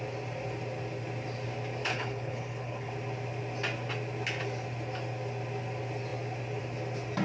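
A pot of pork stew broth boiling hard on a gas burner, with a steady low hum under it. A few sharp knocks of kitchen utensils break in, the loudest near the end.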